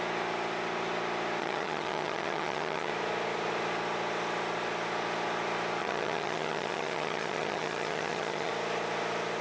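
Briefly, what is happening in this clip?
Soybean oil mill machinery running under load: twin screw oil expellers pressing soybeans, with the cake screw conveyor turning.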